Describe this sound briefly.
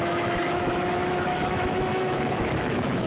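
Motorcycle and traffic engines running steadily at road speed, their pitch drifting slowly up and down, over continuous road and wind noise.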